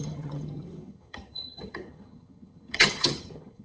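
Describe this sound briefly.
Handling noise at a racquet stringing machine while a string is tied off.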